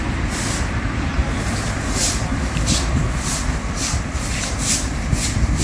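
Roadside ambience: distant road traffic as a steady low rumble, with a faint high pulsing that repeats every half second or so.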